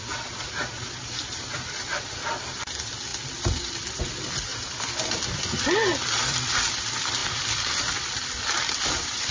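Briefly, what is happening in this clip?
Beaten egg and shrimp fried rice sizzling in a hot frying pan, with a spatula scraping and stirring through the scrambling egg and rice in a run of small clicks and scrapes.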